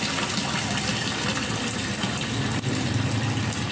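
A thin, steady stream of lassi pours into a steel drum and splashes into the liquid already inside. A steady low machine hum runs under it.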